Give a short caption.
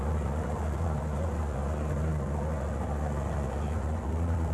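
Seabass water bus's engine running steadily at cruising speed, a deep constant drone, with the wash of its propeller wake churning behind the stern.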